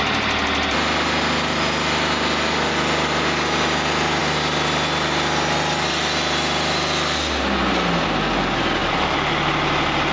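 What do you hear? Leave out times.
Wood-Mizer LT40 Wide hydraulic portable sawmill running steadily while its head saws a timber.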